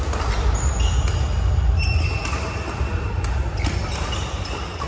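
Badminton rackets hitting shuttlecocks, several sharp clicks, with short squeaks from court shoes on the hall floor about a second and two seconds in. A steady low rumble runs underneath.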